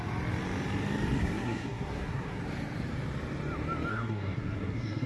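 Street traffic passing: a motorcycle and a car going by, their engines and tyres making a steady mix of engine hum and road noise.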